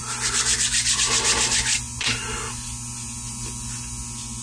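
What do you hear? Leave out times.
Hands rubbing aftershave into the skin of the face and neck.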